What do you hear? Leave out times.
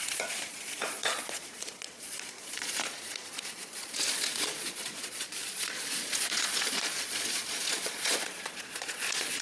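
Crunchy slime being worked by hand, giving a dense, irregular crackling and crinkling.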